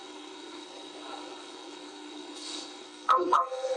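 Low steady background hiss of room noise during a pause in speech, then a man's voice starts talking again near the end.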